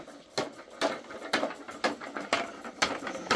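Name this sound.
knocking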